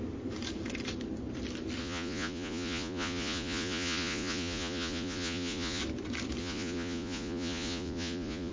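Small clear plastic packets of diamond painting drills crinkling and rustling as they are handled and sorted, with many quick irregular crackles throughout.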